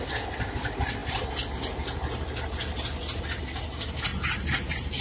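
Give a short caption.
ALCO-design WDM-3A diesel-electric locomotive approaching and passing, its deep engine rumble growing steadily louder, with a rapid clatter of wheels on the rails as the train goes by.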